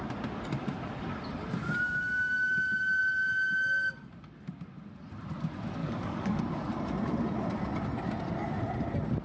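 Ride-on miniature steam locomotive running along its track, then its whistle blows one long steady note with a hiss of steam for about two seconds, starting about two seconds in and cutting off abruptly. Afterwards the running noise of the train on the rails builds up again.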